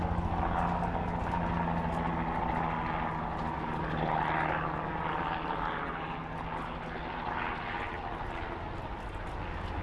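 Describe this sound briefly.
Robinson R44 Clipper II helicopter in flight, its Lycoming IO-540 six-cylinder engine and rotors making a steady drone.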